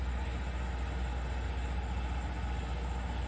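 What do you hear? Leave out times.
Diesel engine of a Kubota DC105X tracked rice combine harvester running with a steady low drone as the machine crawls forward on its tracks.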